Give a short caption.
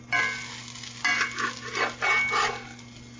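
Pancakes sizzling in melted butter in a cast-iron skillet while a metal spatula scrapes and taps against the pan as they are flipped.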